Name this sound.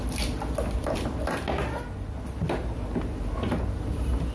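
cable plug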